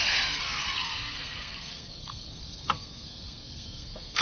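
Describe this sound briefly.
Corded electric impact wrench working on the drive pulley and clutch nuts of a Yamaha X-max 300 scooter's belt drive. It gives short bursts that spin down with a falling whine and a few sharp clicks.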